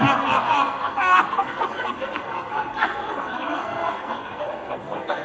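An audience in a large hall laughing, loudest at the start and dying down into scattered chuckles and chatter.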